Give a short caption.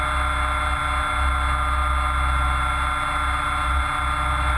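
Mikado Logo 600SX electric RC helicopter in flight, heard from on board: a steady whine from the motor and drivetrain over a low rotor drone that swells and fades at times.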